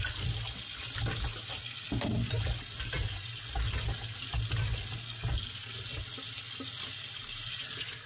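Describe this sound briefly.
Kitchen work: a utensil clicking and scraping against a pot or pan.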